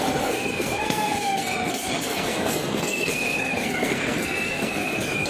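Passenger train running through a railway tunnel: steady rumble of wheels on the rails, with high wheel squeal that wavers in pitch as the train rounds a curve.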